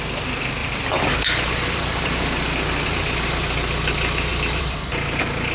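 VW T3 Syncro's engine running steadily in low range. Just after a second in comes a short scrape and a sharp knock, and the engine's low rumble grows stronger before easing off near the end.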